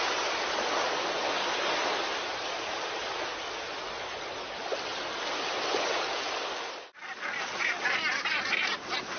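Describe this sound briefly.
A steady rushing splash of water, many small fish churning the surface around a boat.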